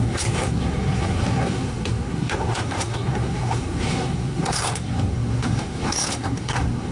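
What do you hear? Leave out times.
Ratcheting 10 mm socket wrench tightening the mounting bolts of a car DVD player unit in its metal bracket: a long series of irregular sharp clicks and metallic ticks.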